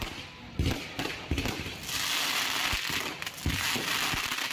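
Aerial fireworks bursting overhead: a rapid, irregular string of sharp bangs, with a loud hiss of sparks a little over one and a half seconds in.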